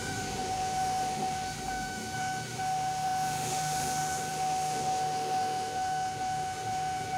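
Railroad crossing warning alarm sounding one steady, unbroken tone, the signal that a train is approaching, over the low running of passing cars and motorcycles.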